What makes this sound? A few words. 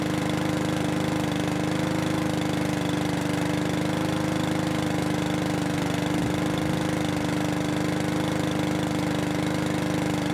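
lawnmower engine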